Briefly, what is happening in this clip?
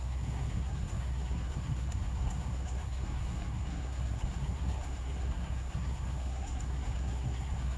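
A steady, unbroken low hum, with faint scattered high ticks over it.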